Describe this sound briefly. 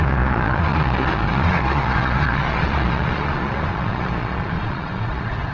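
A train running away into the distance.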